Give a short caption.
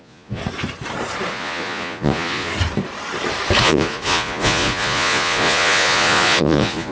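Polystyrene foam packing insert being pulled up out of a cardboard box, rubbing and scraping against the box sides.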